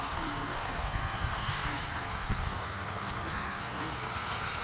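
A steady high-pitched whine holds without a break over an even outdoor background hiss, with a few faint low thumps.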